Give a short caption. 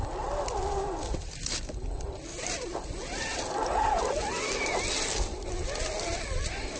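Scale RC crawler's electric motor and gears whining, the pitch rising and falling as the throttle is worked, with the tyres scrabbling and crunching over dry dirt as the truck climbs.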